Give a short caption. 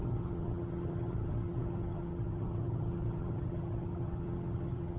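Chevrolet V8 engine and road noise at a steady cruise, heard from inside the car: an even, unchanging low drone.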